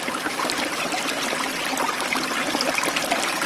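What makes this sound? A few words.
aquarium water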